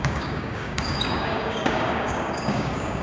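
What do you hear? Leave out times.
Basketball game on an indoor court: the ball bouncing with a few sharp knocks, and sneakers squeaking on the floor in short high chirps, over steady hall noise.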